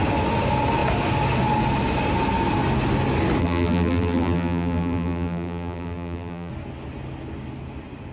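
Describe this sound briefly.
Amrit Bharat Express coaches and their WAP-5 electric locomotive rolling slowly past on the adjacent track. The wheels click over the rail joints over a steady rumble.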